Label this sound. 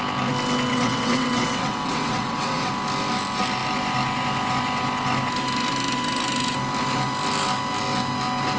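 3D printer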